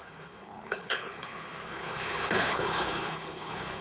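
Steel tire lever clicking against a motorcycle alloy rim as a tubeless tire's bead is levered over the rim edge. A few sharp metal clicks, then a longer scraping rub near the end as the bead slides on.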